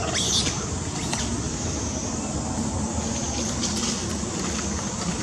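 Two short, shrill squealing calls from a young macaque, about a third of a second and half a second in, over a steady high-pitched hiss.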